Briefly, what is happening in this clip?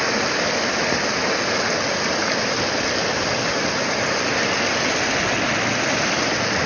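Floodwater rushing in a strong current across a submerged road: a steady, even rush of water.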